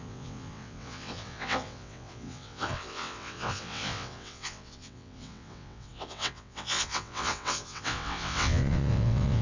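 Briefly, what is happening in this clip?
Keys jangling with scattered clicks and knocks.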